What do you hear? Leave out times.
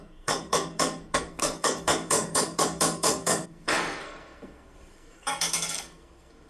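Hammer tapping on a tool held in a hole in ceramic wall tile.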